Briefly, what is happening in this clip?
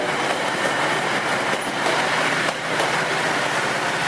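Metra commuter train passing close by.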